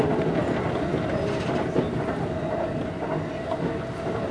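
E531-series electric train running at speed, heard from inside just behind the driver's cab: steady running noise with a constant whine, wheels clattering over the rails and a sharp click about two seconds in.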